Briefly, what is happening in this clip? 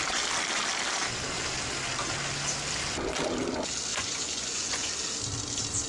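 Whole spiny lobsters deep-frying in a wok of hot oil.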